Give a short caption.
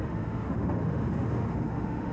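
A 1991 Alfa Romeo Spider Veloce's 2.0-litre DOHC four-cylinder engine under way.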